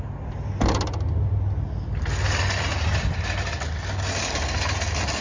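Shopping cart wheels rolling and rattling over asphalt, a dense clattering that sets in about two seconds in over a steady low rumble, with a single thump about half a second in.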